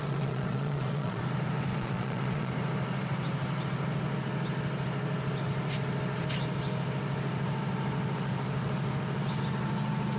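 GBPOWER 50 kVA diesel generator set running steadily inside its closed super-silent sound-attenuating canopy: an even, low engine hum with no change in speed.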